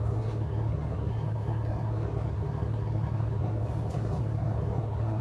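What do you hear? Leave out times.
Inside a JR HB-E300 series hybrid diesel railcar under way: a steady low hum of the engine and running gear with rail rumble, and a thin whine that glides up and down in pitch.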